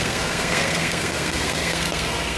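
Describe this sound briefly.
Chicken breasts frying in vegetable oil in a skillet: a steady, quiet sizzle with small scattered crackles.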